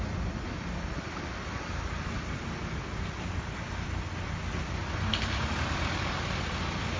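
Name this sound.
truck engine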